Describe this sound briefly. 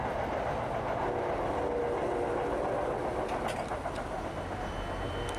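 A diesel passenger train's coaches run past on the rails with a steady rushing rattle.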